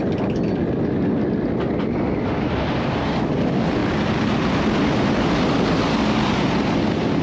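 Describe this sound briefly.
Vekoma steel roller coaster train running at speed, its wheels rumbling on the track under a steady rush of wind over the on-board microphone.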